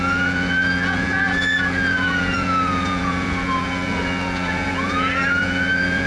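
Emergency siren wailing, each cycle rising over about two seconds and then falling slowly, twice, over the steady hum of the boat's engine running under way.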